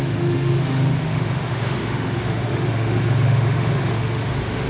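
Steady low background hum or drone with no clear clicks, swelling slightly about three seconds in.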